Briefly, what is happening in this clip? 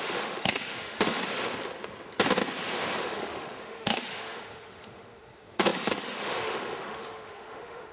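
Aerial fireworks bursting one after another: sharp bangs in quick succession with echoing and crackle filling the gaps between them.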